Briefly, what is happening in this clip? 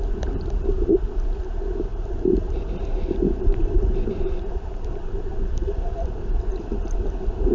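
Muffled underwater rumble and gurgling picked up by a camera submerged in its waterproof housing, mostly deep.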